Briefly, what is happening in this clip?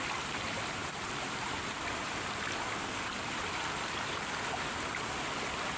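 Mountain river water rushing steadily over boulders between rock pools, a continuous even splashing with no letup.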